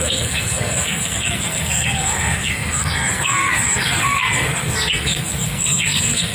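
A flock of domestic geese foraging on grass, giving short soft calls now and then, with a cluster of calls near the end. Many short high chirps and a steady high insect drone run behind them.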